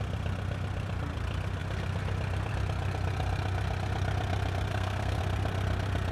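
Antique Allis-Chalmers tractor engine running steadily at low speed, getting slightly louder about three seconds in.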